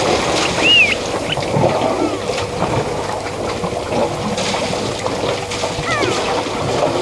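Elephant herd drinking at a waterhole: a continuous uneven sloshing and splashing of water with small knocks and shuffles, and a few short high bird chirps, one about half a second in and a couple around five and a half seconds in.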